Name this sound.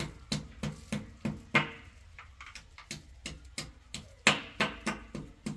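plastic handling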